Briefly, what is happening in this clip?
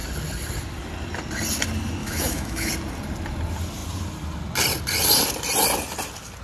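Redcat Volcano EPX RC monster truck with a 3500KV brushless motor on 3S running over gravel: the motor and drivetrain whine rises and falls with the throttle, and the tyres crunch and scrape on the gravel.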